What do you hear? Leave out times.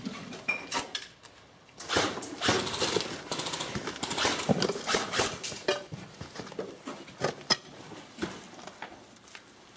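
Airsoft guns firing several bursts of rapid shots, with short pauses between them.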